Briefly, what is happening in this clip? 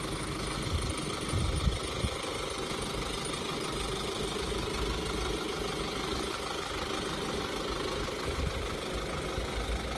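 Engine of a CNJ light truck pulling a tanker semi-trailer, running steadily at low revs.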